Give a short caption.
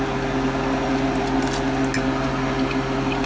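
Steady low hum of a running appliance, with a few faint clicks.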